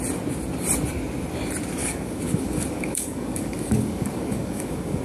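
Thin card backing being peeled and torn away from a foam-bead picture board: soft papery rustling with a few short sharp snaps, about one, three and four seconds in.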